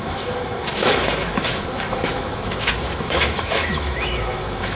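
Tennis racket striking the ball on a serve about a second in, loud and sharp, followed by a few more racket hits and ball bounces on the clay court as the point is played. Another hard hit comes a little past three seconds.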